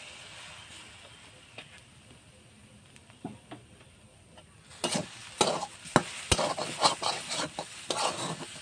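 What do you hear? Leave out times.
Steel spatula stirring and scraping a soybean and potato filling around a hot metal kadai, with quick, repeated metal-on-metal scrapes.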